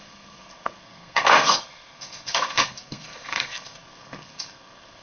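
Clattering knocks and clinks of tools and the laptop motherboard being handled on a workbench. The loudest is about a second in, with a cluster of smaller clicks following over the next few seconds.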